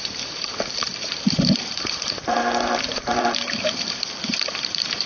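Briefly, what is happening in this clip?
Underwater sound at a snorkeler's camera.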